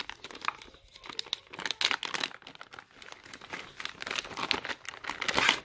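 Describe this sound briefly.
Heavy plastic zip-top bag crinkling and rustling as it is handled and pulled open.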